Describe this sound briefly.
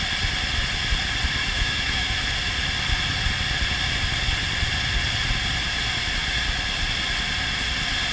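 Steady rush of whitewater churning through a large standing wave, heard as an even hiss.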